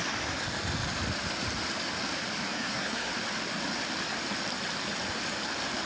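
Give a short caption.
Water rushing steadily over a small waterfall, pouring over a low dam of branches and debris.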